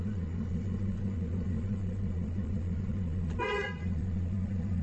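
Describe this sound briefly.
A 2019 Chevrolet Camaro ZL1's supercharged 6.2 L V8 idling steadily, heard from inside the cabin.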